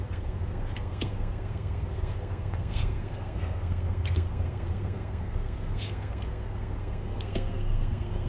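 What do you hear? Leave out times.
Tarot cards being drawn from a deck and laid one by one onto other cards on a table.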